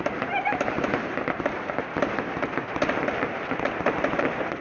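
Many fireworks and firecrackers going off at once, a dense, continuous crackle of overlapping bangs with no single burst standing out.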